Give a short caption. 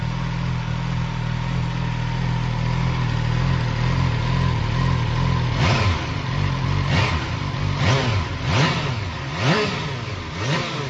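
2013 MV Agusta Brutale 675's three-cylinder engine idling steadily after start-up.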